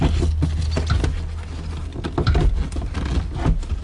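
Irregular plastic knocks, taps and scrapes as a passenger airbag module is tipped and worked up out of its opening in a Honda Civic dashboard. A steady low hum runs underneath and fades out about halfway through.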